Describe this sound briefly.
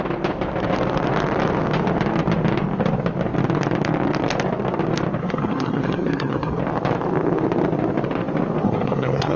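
Falcon 9 rocket in powered ascent under its first-stage Merlin engines: a steady, loud roar with a dense crackle running through it.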